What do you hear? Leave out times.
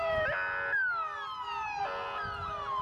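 Police car sirens sounding together as the cruisers pass: pitch sweeps falling over and over, broken by short blasts of a steady horn-like tone.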